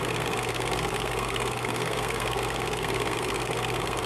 Bell & Howell 8mm film projector.
camera, bell, projector, film, movie, field-recording, cinema, cinematic, 8mm, cine, Howell, reel